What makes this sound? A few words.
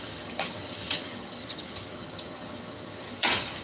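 wood chopping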